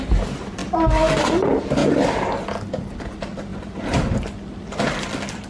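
Cardboard box flaps and a plastic zip-top bag rustling as they are handled, with a few soft knocks scattered through, quieter in the second half.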